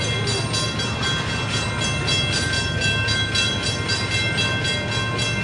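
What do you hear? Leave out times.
Coal gondola cars of a heavy coal train rolling slowly past at a crawl, a steady rumble of steel wheels on rail.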